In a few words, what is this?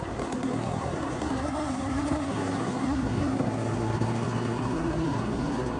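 tractor engine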